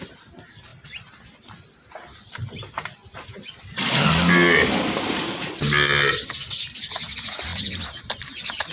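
Cattle mooing: two calls about halfway through, a long one followed closely by a shorter one.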